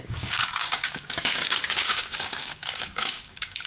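Clear plastic stamp sheets crinkling as they are handled, a dense run of short crackles.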